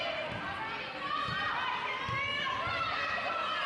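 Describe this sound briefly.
Basketball game in a gymnasium: a ball bouncing on the hardwood floor among the voices of players and spectators, all echoing in the large hall.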